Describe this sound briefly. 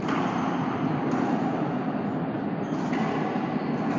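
Racquetball bounced on the hardwood court floor as a player readies to serve.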